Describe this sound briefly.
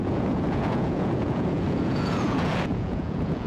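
Road trains passing at highway speed close by, their engine and tyre noise mixed with heavy wind buffeting on the microphone.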